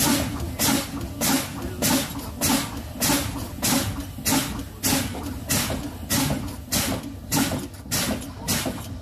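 Truck air brakes being fanned: the brake pedal is pumped over and over, and each application lets out a short sharp hiss of air, about two a second, quickening toward the end. The pumping bleeds the air pressure down to test the low-air warning and the spring-brake valves popping out.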